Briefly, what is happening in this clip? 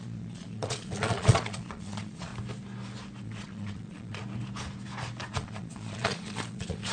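Scattered taps, clicks and rustles of budget binders and cash envelopes being handled and moved on a table, over a steady low electrical hum.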